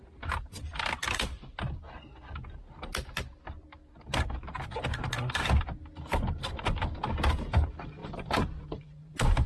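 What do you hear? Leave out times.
Plastic dashboard trim panels of a Ford F-150 being handled and pressed back into place: an irregular string of clicks, taps and knocks.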